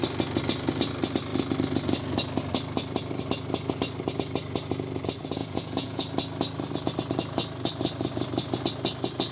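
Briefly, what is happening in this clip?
Suzuki LT500R Quadzilla's 500 cc two-stroke single idling through an FMF Fatty expansion chamber and Powercore silencer, its exhaust firing in a rapid, steady beat.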